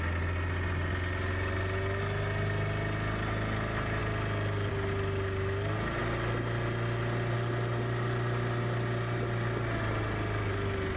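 Suzuki 15 hp outboard motor running steadily at low throttle. Its note changes about halfway through, then changes back near the end.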